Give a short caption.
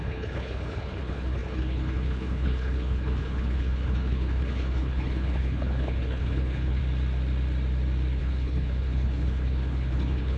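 A 25 hp outboard motor running steadily, pushing a small jon boat along at speed.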